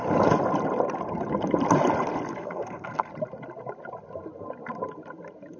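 Scuba diver's back-roll entry into the sea: a splash, then the rush of churning water and bubbles heard through the underwater camera, slowly fading.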